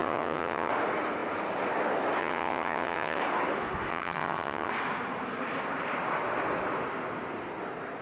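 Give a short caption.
Jet engines of a Japan Airlines Boeing 737-800 after touchdown, rolling out on the runway.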